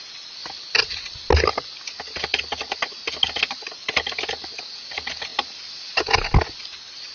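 Hand tools and wood being handled on a workbench: a run of light clicks and knocks, with louder knocks about one and a half seconds in and again near the end.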